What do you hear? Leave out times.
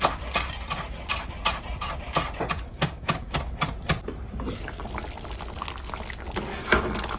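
Kitchen cooking sounds.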